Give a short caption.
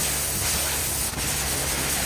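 Pressure washer lance blasting water onto stone paving slabs to strip grime.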